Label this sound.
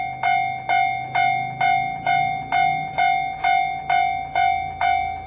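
crossing bell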